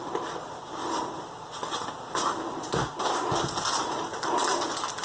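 Crinkling and rustling of a 1994 Fallen Empires booster pack wrapper being handled. It is faint at first and gets louder with crackles from about two and a half seconds in, with one sharp crackle.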